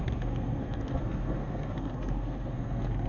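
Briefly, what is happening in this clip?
HO scale model train rolling along the track, heard from the camera car it carries: a steady running rumble of wheels and motor on the rails, with a few light clicks.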